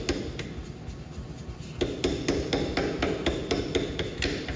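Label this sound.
power hammer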